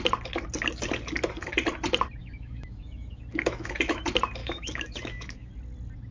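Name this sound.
pouring slurry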